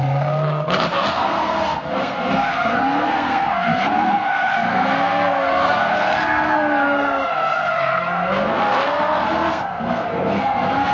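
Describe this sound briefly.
BMW drift cars doing donuts: engines revving up and down again and again over continuous tyre squeal.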